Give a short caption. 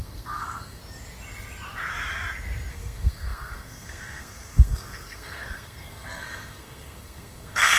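Garden ambience of birds calling on and off.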